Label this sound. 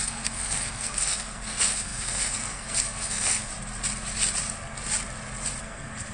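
footsteps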